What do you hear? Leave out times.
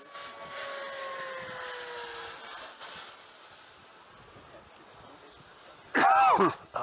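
Electric ducted-fan RC jet whining in flight.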